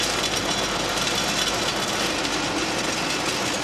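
Candy wrapping machine running slowly, giving a steady, even mechanical running noise.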